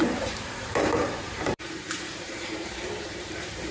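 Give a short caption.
A spatula stirring water and spices in a pressure cooker.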